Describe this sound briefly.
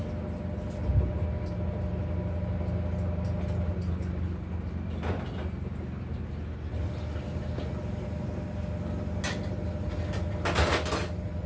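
Washing up at a kitchen sink.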